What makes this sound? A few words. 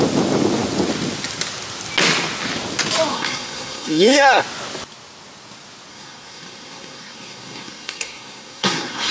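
inline skates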